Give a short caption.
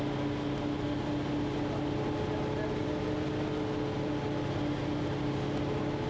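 City bus running, heard from inside.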